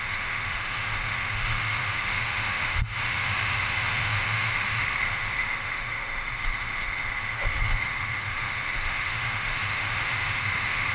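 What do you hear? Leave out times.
Wind rushing over a GoPro HD's microphone and the tyres of a Scott Scale 10 mountain bike rolling fast on asphalt during a downhill run.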